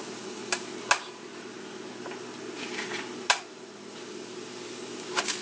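Sharp knocks and clicks from a round electric waffle maker being handled and its metal lid opened, about five in all with a louder one midway, over a steady low hum.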